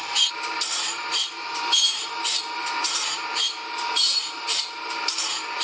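Automatic saw-blade sharpening machine grinding a saw blade's teeth: the grinding wheel gives a rasping whine in a repeating stroke as it works from tooth to tooth.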